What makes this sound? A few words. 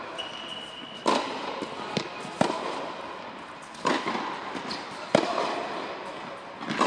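tennis ball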